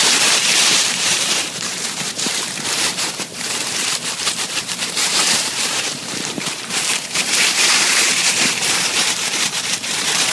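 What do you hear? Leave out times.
Thin plastic carrier bag crinkling and rustling on and off as a cat shifts and paws in it.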